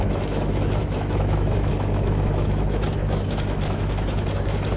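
Backhoe engine running steadily, heard close up from the machine.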